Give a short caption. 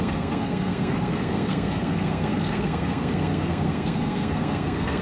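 Heavy diesel engine drone of a Komatsu D85EX crawler dozer pushing earth.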